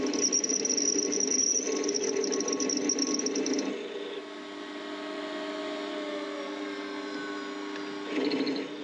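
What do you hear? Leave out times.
Warco WM180 mini lathe running while a tool plunges a V-groove into a spinning metal pulley: a steady drive whine with a high-pitched cutting squeal on top.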